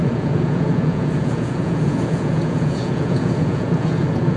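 Steady road noise inside a moving car's cabin at highway speed: a constant low hum from the engine and tyres on asphalt.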